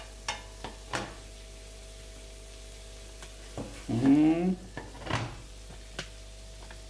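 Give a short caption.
Chicken and vegetable stir-fry sizzling in a frying pan while it is spooned out, the silicone spoon knocking and scraping against the pan and the serving dish several times.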